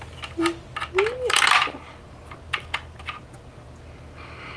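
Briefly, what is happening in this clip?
Small plastic toy pieces clicking and tapping as they are handled in a plastic playset.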